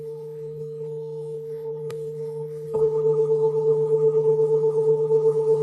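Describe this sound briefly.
Singing bowl ringing in long, overlapping tones over a steady low hum, the ring wavering in an even pulse.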